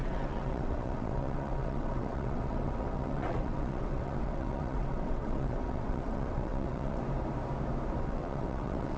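Steady low drone of a workshop dust collector running through its flexible extraction duct, with one faint tick about three seconds in.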